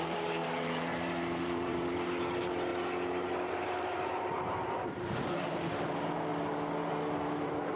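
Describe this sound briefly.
Cars approaching at speed on a race track, their engines running under load. The engine notes overlap and slowly shift in pitch.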